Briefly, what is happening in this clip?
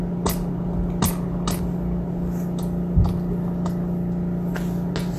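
A steady low hum under a scattering of light clicks and taps.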